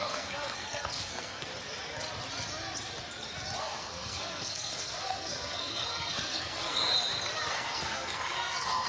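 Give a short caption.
Live indoor basketball game in a large, echoing hall: a basketball bouncing on the court, short high shoe squeaks, and voices of players and spectators calling out.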